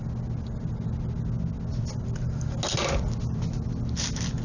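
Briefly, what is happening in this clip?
Steady low hum of a furnace running.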